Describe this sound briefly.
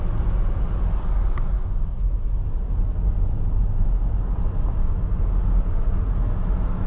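Car cabin noise while driving.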